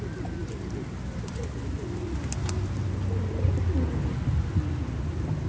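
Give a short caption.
A flock of feral rock pigeons cooing, many low cooing calls overlapping one after another, over a low steady rumble.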